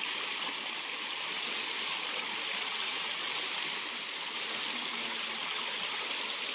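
Shallow creek water trickling over flat rock ledges, a steady rush that fades out at the very end.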